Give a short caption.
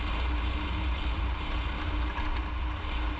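Motorcycle riding at a steady speed: the engine runs with an even hum under heavy wind rumble on the microphone.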